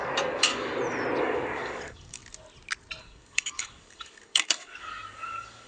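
Jet airliner flying overhead, a steady loud noise with birds chirping above it, cut off abruptly a little over one and a half seconds in. A few sharp clicks and knocks follow, from work at enamel bowls of raw eggs.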